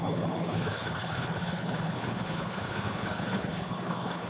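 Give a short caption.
Inside the cab of a moving diesel locomotive: the engine runs steadily.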